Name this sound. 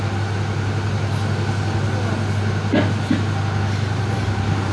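hum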